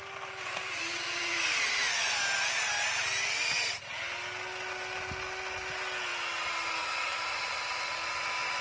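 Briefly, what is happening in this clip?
Electric motors of a Huina radio-controlled toy excavator whining as the arm, boom and bucket move.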